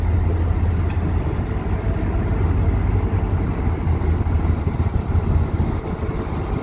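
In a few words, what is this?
diesel locomotive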